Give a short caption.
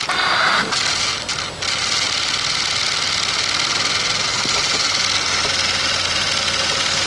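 Small electric motor and gears of an Xmods radio-controlled Hummer H2 whining as it revs up and down in short bursts, with clattering knocks.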